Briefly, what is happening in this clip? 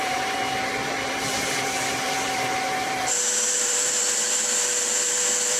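Vacuum cleaner motor running steadily with a humming whine while its hose nozzle is worked over a cat.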